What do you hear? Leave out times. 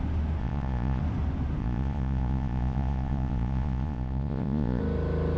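Turbocharged small-block Ford V8 of a Fox-body Mustang drag car running, heard from inside the cabin.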